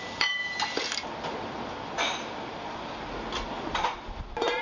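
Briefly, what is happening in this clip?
Dishes and metal kitchenware clinking and knocking: a string of sharp knocks.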